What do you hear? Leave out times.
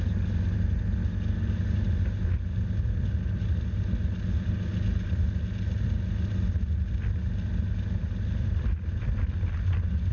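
BMW R 1200 GS motorcycle's boxer-twin engine running at a steady speed, heard from on board the bike.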